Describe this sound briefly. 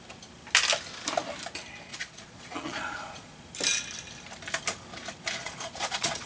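Scattered small clicks and metallic clinks of an old Regula 24 cuckoo clock being taken apart by hand.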